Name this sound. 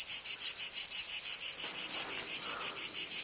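insects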